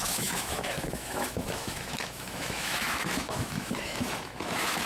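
Cardboard shipping box being opened by hand: flaps pulled back and cardboard scraping and rustling, with scattered small knocks.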